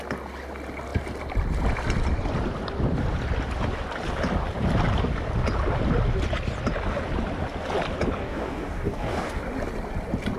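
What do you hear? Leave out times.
Raft paddles stroking and splashing in river water beside an inflatable raft, with the river running and wind on the microphone.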